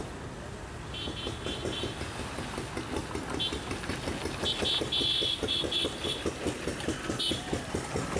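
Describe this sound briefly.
Diesel locomotive hauling a passenger train past, its engine running with a rapid, even beat that grows louder as it approaches.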